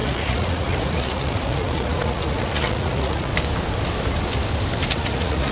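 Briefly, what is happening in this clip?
Steady outdoor field ambience: an even hiss with scattered faint ticks and a few brief, faint chirps.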